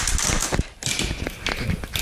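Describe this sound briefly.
A cardboard shipping box being opened: plastic wrap and packing tape cut and torn off, the packing slip pulled away and crumpled packing paper pulled out, a dense crackling and rustling full of small clicks.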